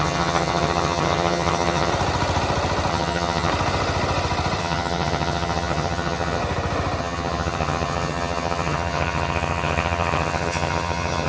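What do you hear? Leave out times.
VST Shakti 130 DI power tiller's single-cylinder diesel engine running steadily under load while its rotary tiller works dry soil.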